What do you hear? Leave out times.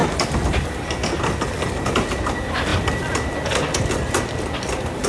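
Wheeled plastic bin carts rolling over a hard floor: a low rumble with irregular rattles and clicks.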